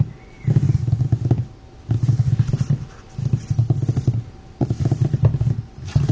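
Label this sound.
puppy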